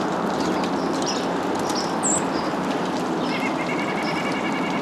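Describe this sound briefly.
Backyard songbirds chirping: many short, high chirps throughout.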